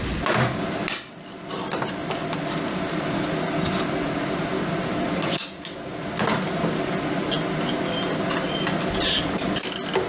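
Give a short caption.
A file stroking a small steel key blank clamped in a bench vise.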